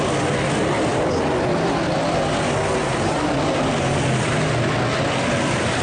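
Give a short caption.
Several late model sedan race cars' engines running on a dirt oval during a race, a loud, steady engine drone with no single car passing clearly.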